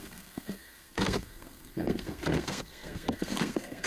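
Cardboard boxes being handled and set down on a wooden cable-spool table: one sharp knock about a second in, then several lighter bumps and rustles.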